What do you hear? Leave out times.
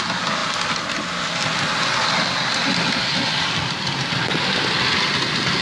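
Walthers F40PH HO-scale model locomotive running along the track: a steady whirring hiss of the motor and wheels on the rails.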